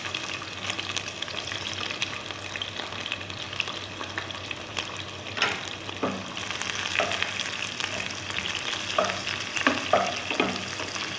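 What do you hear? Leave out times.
Sliced red onion sizzling in hot oil in a coated frying pan.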